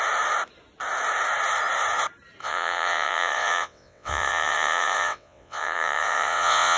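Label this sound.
cockatiel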